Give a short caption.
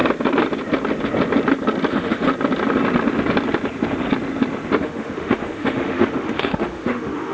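Summer toboggan sled running fast down a stainless steel trough track: a steady rumbling rattle of the sled on the metal channel, thick with small clicks.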